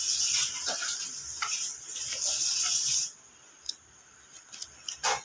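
Steady high hiss that cuts off abruptly about two and a half seconds in, with a few light taps of a knife cutting fried chicken liver against a cutting board.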